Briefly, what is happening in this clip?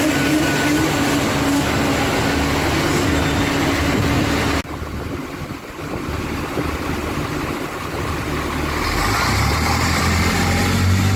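Irish Rail Class 22000 diesel railcars running along a station platform.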